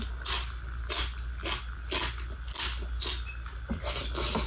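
Close-up chewing of leafy mustard greens, crunching in a steady rhythm of about two chews a second.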